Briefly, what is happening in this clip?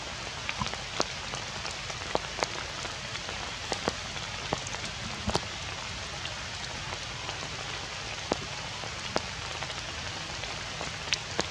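Steady rain falling on stones and vegetation, with many sharp clicks of single drops landing close by.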